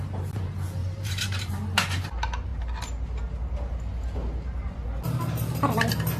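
Metal clinks of a socket on a long extension bar knocking against bolts and the gearbox's cast housing as the bolts are fitted and turned. There are a few sharp clinks about one and a half seconds in and more near the end, over a steady low hum.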